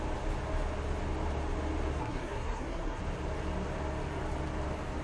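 Scania K 124 bus's 12-litre six-cylinder diesel engine running steadily under way, with a deep drone, a steady hum and road noise, heard from inside the cab.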